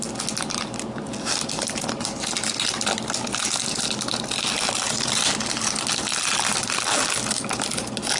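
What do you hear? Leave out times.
A trading card pack's wrapper crinkling and tearing as it is worked open by hand.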